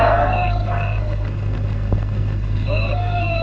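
Night-time ambience on a film soundtrack: short high chirps repeating in regular pulses over a low steady hum. Twice an animal gives a long drawn-out call that rises briefly and then slowly falls.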